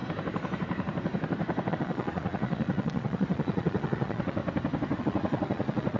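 RAF Chinook HC6A tandem-rotor helicopter in flight, its two three-bladed rotors beating out a fast, even blade slap. The pulsing grows louder about halfway through as the helicopter comes closer.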